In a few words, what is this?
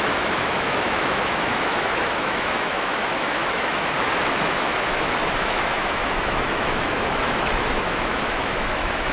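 ocean waves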